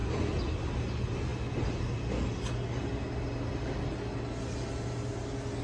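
Steady low rumble of street traffic, with a constant low hum underneath.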